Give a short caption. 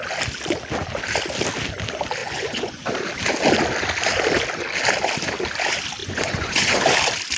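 Footsteps squelching and splashing through shallow muddy water and soft mud, in an uneven walking rhythm.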